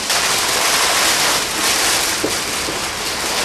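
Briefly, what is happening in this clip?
Plastic packaging bags crinkling and rustling as clothing orders are handled and packed.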